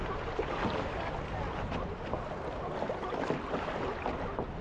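Wind buffeting the microphone over water splashing around a kayak on the open sea.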